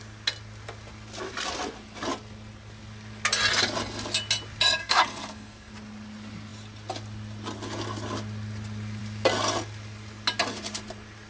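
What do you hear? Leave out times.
Pans and a long-handled metal tool being scraped and clinked across the floor of a wood-fired oven in irregular bursts, as the pans are shifted by hand, over a steady low hum.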